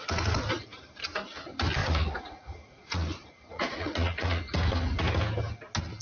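Typing on a computer keyboard: faint, irregular keystroke clicks as a short word is entered.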